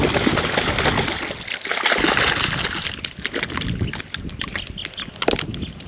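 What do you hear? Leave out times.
A spinning reel being cranked while a hooked stingray splashes as it is reeled in and pulled ashore, with many sharp clicks and rustles of handling.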